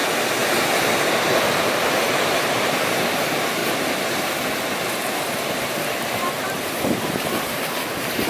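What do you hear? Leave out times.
Ocean surf breaking and washing up a beach of black lava pebbles.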